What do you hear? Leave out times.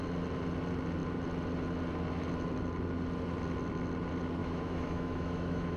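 Tandem paramotor trike's engine and propeller running steadily in flight.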